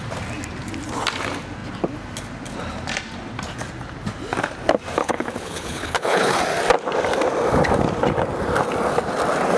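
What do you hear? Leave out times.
Skateboard wheels rolling over the concrete of a skate park bowl, a steady rumble broken by scattered clacks and knocks of the board and trucks.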